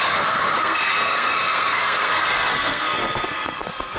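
Model trains running on a layout: a steady hissing running noise that drops in level about two-thirds of the way through, with a few light clicks near the end.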